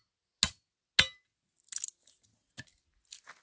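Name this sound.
metal pot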